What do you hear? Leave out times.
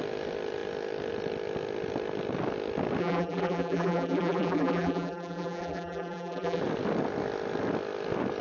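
Small underbone (kapcai) motorcycle engine at a steady cruising speed, a constant drone through a noisy exhaust.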